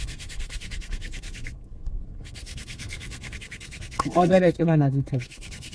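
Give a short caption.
Hand-drill fire-making: a wooden spindle spun rapidly back and forth between the palms against a wooden hearth board, a fast rhythmic rasping of wood on wood.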